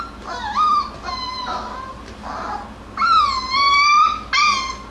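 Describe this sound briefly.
Jackabee (Beagle–Jack Russell cross) puppies whimpering: about half a dozen high, wavering cries.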